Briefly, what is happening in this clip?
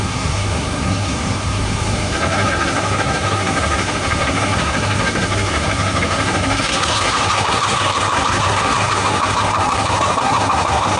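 Homemade band saw machine running with a steady motor hum.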